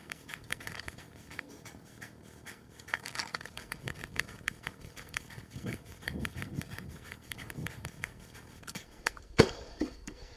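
Footsteps through grass and garden brush with the walker's heavy breathing, then a single sharp knock about nine and a half seconds in, followed by quieter rustling and sniffing.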